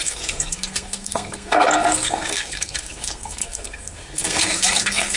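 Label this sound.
water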